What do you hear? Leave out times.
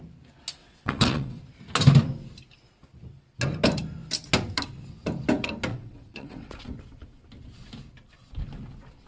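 Adjustable wrench clicking and scraping on a brass pressure relief valve as it is worked tight into a boiler fitting.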